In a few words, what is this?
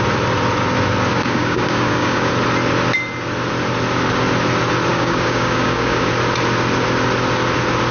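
hand tools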